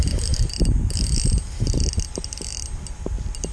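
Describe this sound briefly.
Spinning reel being cranked in short spurts, its gears whirring with each run of turns, as line is reeled in against a fish on the bent rod. Low knocks of handling come in between.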